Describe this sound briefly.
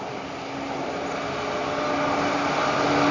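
JR West 115-series electric local train passing along the line.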